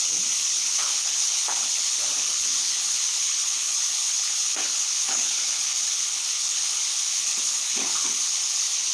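Sliced vegetables and onions frying in a metal pan, a steady sizzling hiss, with a few sharp clicks of a metal slotted spoon against the pan.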